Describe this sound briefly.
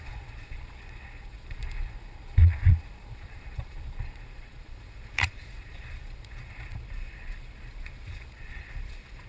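Mountain bike riding down a dirt forest trail, heard through a helmet-mounted camera: a steady low wind and road rumble, broken by a few sharp knocks and rattles as the bike jolts over bumps.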